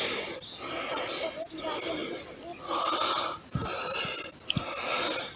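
Steady high-pitched chorus of insects, an even shrill buzz that does not let up.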